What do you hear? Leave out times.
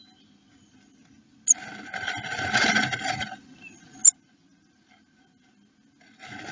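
Blue tit scrabbling and shuffling in a moss nest inside a wooden nestbox, working the nest cup.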